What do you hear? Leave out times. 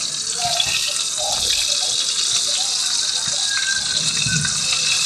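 Battered chicken pieces frying in hot oil in an iron pan.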